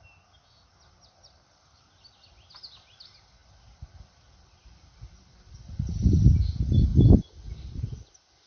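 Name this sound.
wind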